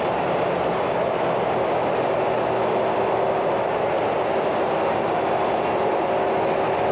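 Steady traffic din at an airport terminal's curbside pickup and drop-off lanes: cars idling and creeping along under a large roofed canopy, an even rumbling wash with a few faint held tones in it.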